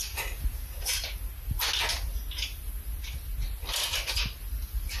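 Scattered light clicks and scrapes of hand work at the back of a Rapid 106 electric stapler's staple head as its two 8 mm nuts are loosened, over a steady low hum.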